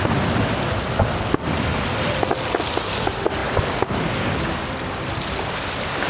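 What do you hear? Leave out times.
Aerial fireworks going off: a continuous crackle and rumble of bursting shells.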